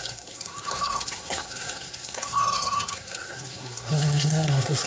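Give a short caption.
Hands scooping and sloshing through shallow muddy water and gravel, with water trickling and a few sharp clicks of stones.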